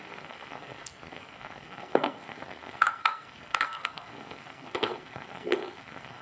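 Water drops falling: about ten sharp, irregularly spaced drips, some with a short ringing plink, over a faint steady hiss.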